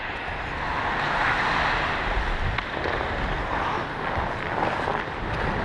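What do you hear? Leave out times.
Ice hockey skates scraping and carving on the ice.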